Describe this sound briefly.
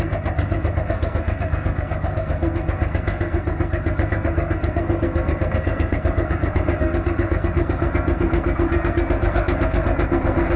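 Hofherr vintage tractor engine running as the tractor drives slowly, its exhaust beating out a rapid, even rhythm of pulses.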